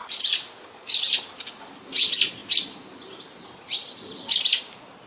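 Swallows chirping at their nest: a series of short, high chirps about every second, with brief pauses between them.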